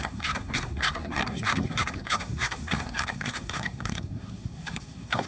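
Hand ratchet clicking rapidly, about six clicks a second, as a fastener is turned out of a wooden gate board by hand; the clicking stops about four seconds in, with one more click near the end.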